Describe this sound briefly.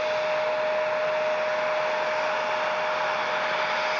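Jet engines of a twin-engine JAL Boeing 767 airliner on approach, a steady roar with a held whine.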